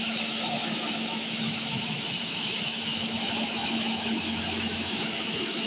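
Strong water jet spraying against an air-conditioner condenser coil, a steady hiss of spray hitting the aluminium fins, with a steady low hum underneath.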